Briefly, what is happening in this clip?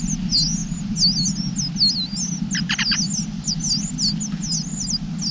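Large niltava nestlings begging at the nest.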